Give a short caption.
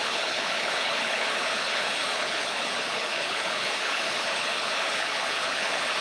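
Parked jet airliner making a steady jet rush with a few faint high tones, even in level throughout.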